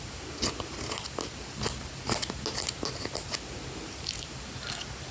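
Small metal spatula scraping pressed eyeshadow out of a palette pan and working it into slime: a string of faint, crunchy clicks, thickest about two to three and a half seconds in.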